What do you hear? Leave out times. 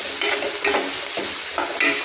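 Chopped onions frying in hot oil in a kadai, a steady sizzle, with a steel spoon scraping and clicking against the pan as they are stirred.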